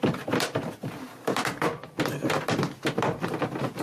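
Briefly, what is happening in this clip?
Plastic interior trim panel being pried off a 2011 Nissan Versa's liftgate: a series of sharp clicks, snaps and knocks as its retaining clips pop loose and the panel rattles against the metal.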